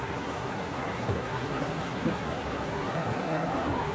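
Steady running noise of a slow sightseeing road train, with a low hum from its drive and wind rumbling on the microphone.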